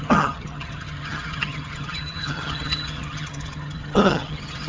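Boat engine idling with a steady low hum while the boat holds over a fishing spot. Two short falling sounds come just after the start and about four seconds in, and two brief faint high beeps sound about two and three seconds in.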